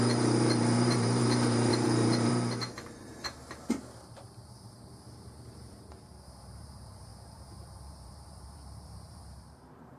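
Handheld gas torch burning, a loud hiss with a steady hum in it, as it heats the aluminium arbor to soften the superglue holding the brass flywheel; the flame cuts off about two and a half seconds in. A couple of sharp clicks follow a second later.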